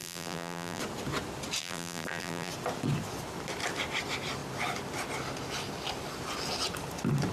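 Cardstock and patterned paper being handled and slid across a craft mat: faint rustling with a few soft taps, and a louder rustle near the end.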